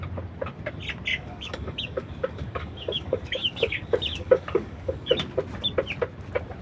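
A flock of young white broiler chickens clucking and cheeping, many short calls in quick succession, low clucks mixed with higher chirps.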